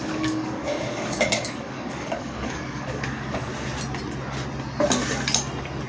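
Raw rohu fish steaks being turned and rubbed by hand in a steel bowl to mix in turmeric: scattered light knocks and clicks of fish and fingers against the steel, with small clusters about a second in and again about four and a half seconds in. A faint steady hum runs underneath.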